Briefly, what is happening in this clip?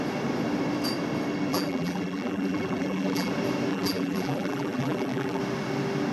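Vande Bharat Express electric multiple unit creeping past at walking pace: a steady rolling rumble with a low hum and a higher steady tone, and light clicks recurring throughout.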